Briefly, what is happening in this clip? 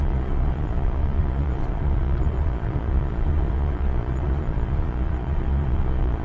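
Steady low rumble of road and engine noise inside the cabin of a moving Maruti Suzuki Baleno.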